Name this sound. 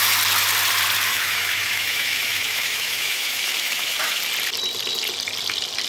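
frying ghee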